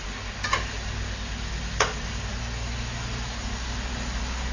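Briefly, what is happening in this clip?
Raw chicken pieces sizzling in hot oil in a metal karahi, with a steady hiss. A metal spatula clinks and scrapes against the pan about a dozen times at irregular intervals as the pieces are stirred.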